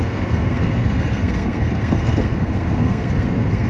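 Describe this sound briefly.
Steady low road and engine rumble heard from inside a moving car's cabin, with a faint high tone running through it.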